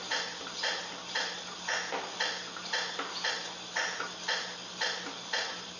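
Metronome clicking steadily about twice a second, keeping the beat for a violin vibrato exercise, over a faint steady low hum.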